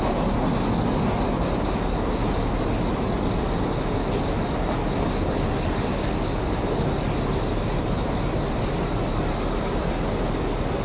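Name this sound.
insect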